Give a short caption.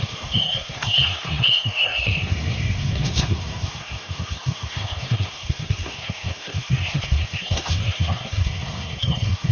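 Riverside outdoor sound: two runs of faint, short, falling bird chirps over a low, uneven rumble.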